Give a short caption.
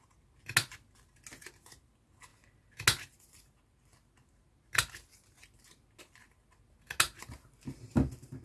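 Handheld corner rounder punch clipping the corners of pieces of card.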